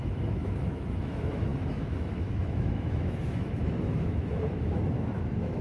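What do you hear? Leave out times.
Pacific National 93 class and Progress Rail diesel-electric freight locomotives passing close by, their engines running loud.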